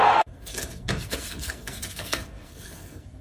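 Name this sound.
plastic bag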